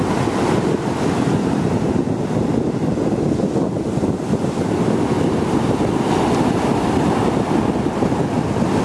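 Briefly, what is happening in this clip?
Sea surf breaking and washing up a sandy beach in a steady rush, with wind buffeting the microphone.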